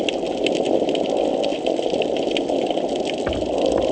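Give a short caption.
Underwater noise picked up by a hydrophone beside a pier piling.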